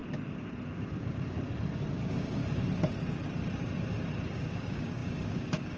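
Car driving along a road, heard from inside the cabin with the driver's window open: steady engine and road rumble, with two sharp clicks, one about halfway through and one near the end. The sound cuts off abruptly at the end.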